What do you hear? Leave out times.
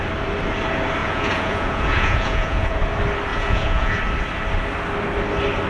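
Four Rolls-Royce Trent 500 turbofans of an Airbus A340-600 taxiing at low thrust: a steady jet whine with several held tones over a low rumble.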